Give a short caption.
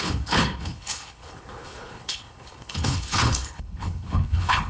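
A knife blade scraping and cutting along the silicone caulk bead at the base of a porcelain toilet on a tile floor, in short, uneven strokes with small knocks of the tool and hands.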